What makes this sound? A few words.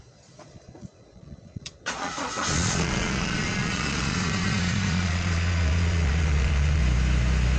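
car engine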